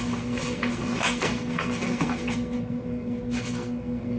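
Light handling sounds on a kitchen counter: a few soft, scattered clicks and rustles over a steady low hum.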